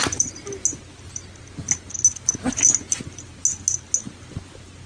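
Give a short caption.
Chihuahua and kitten play-wrestling on a fabric bedspread: irregular scuffling and scratching, with short bursts of the dog's play sounds.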